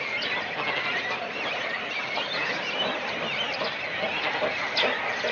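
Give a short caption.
Cormorant nesting colony at close range: a dense, continuous chatter of calls from chicks and adults on the nest, with other birds calling behind.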